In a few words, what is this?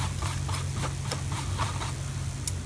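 paintbrush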